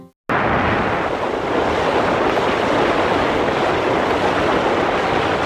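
Steady rush of wind and sea as a tanker runs through open water, its hull pushing up white water, with wind buffeting the microphone.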